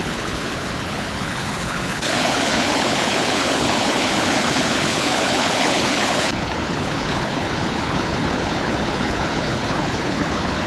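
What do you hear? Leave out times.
Water pouring down a dam's stone spillway.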